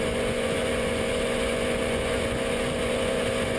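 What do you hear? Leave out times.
BMW M5 F10's 4.4-litre twin-turbo V8 under full throttle near 300 km/h. It holds a steady high note in fifth gear.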